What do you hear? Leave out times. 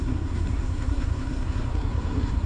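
Side-by-side utility vehicle's engine idling steadily.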